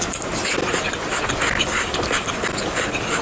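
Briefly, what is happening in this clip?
A person eating chicken curry and rice by hand: wet chewing and biting with many small, irregular mouth clicks and smacks.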